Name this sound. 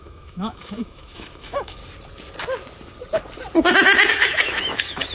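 laughter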